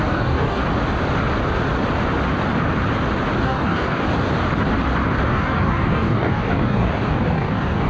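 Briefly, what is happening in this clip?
Steady rush of wind blasting an on-ride camera at speed on the Formula Rossa roller coaster, mixed with the train's rumble along the steel track.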